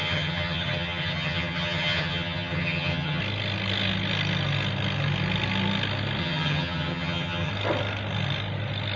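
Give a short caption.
Hot air rework station blowing steadily, a constant airflow rush over a low hum, with a few faint clicks scattered through it.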